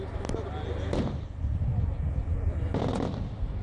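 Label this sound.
firework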